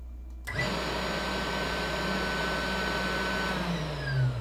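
The stock spindle motor of a Genmitsu PROVerXL 6050 CNC router being test-run: it starts suddenly about half a second in and runs at a steady speed with a high whine. Near the end it is switched off and winds down, its pitch falling away.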